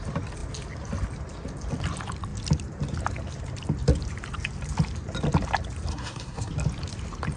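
Hands squishing and turning raw chicken pieces and sliced onion in a bowl of marinade: irregular wet squelches and soft clicks.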